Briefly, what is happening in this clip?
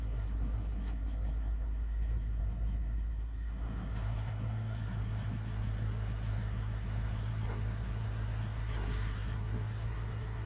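Komatsu PC60 excavator's diesel engine running steadily as the machine digs and loads.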